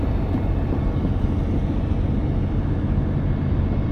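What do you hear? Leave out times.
Heavy diesel truck engines running steadily.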